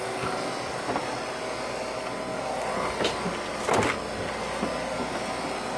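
Steady mechanical hum with a faint steady tone in it. A little past halfway a single sharp thump comes, a refrigerator door shutting.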